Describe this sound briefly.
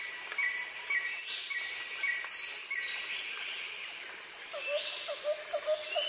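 Songbirds calling in the open: repeated quick chirps and high whistles that sweep downward.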